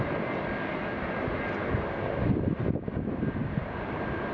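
A McDonnell Douglas MD-80's rear-mounted Pratt & Whitney JT8D turbofans running as the jet rolls along the runway: a steady jet rush with a thin high whine. About two and a half seconds in, a few gusts of wind buffet the microphone and the sound briefly dips.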